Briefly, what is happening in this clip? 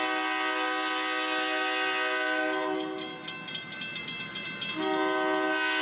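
Diesel locomotive's air horn blowing the grade-crossing signal as the train nears the crossing: two long blasts, one short.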